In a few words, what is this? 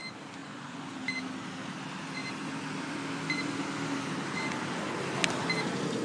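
tricopter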